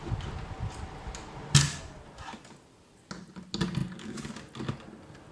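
A plug pulled from a power strip socket with a sharp click, then cord handling and a plug pushed into a plug-in power meter's socket with a cluster of clicks and scrapes. The electric fan's faint steady hum fades out just after the plug is pulled.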